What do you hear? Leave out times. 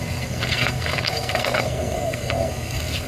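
A few faint clicks and rustles as a hand picks through dry twigs and litter on the ground, with faint bird calls between them.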